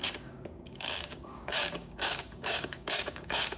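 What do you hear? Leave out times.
Hand ratchet driver clicking as it turns a mounting bolt into a Shimano Dura-Ace hydraulic disc brake caliper.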